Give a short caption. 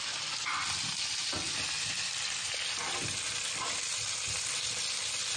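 Chunks of boiled taro sizzling in a hot frying pan.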